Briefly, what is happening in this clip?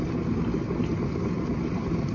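Water at a full rolling boil in a glass electric kettle: a steady, low bubbling rumble.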